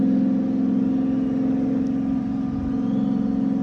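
A boat's inboard engine running steadily close by: a low, even drone with a fast pulsing throb, over the wash of choppy wake water.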